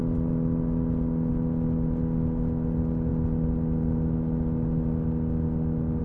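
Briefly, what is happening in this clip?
BMW R1250RS boxer-twin engine running steadily under way, heard through a seat bag with little wind noise.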